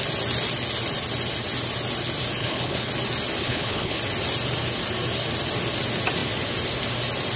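Sliced bell peppers and purple onion sizzling steadily in hot grapeseed oil in a frying pan.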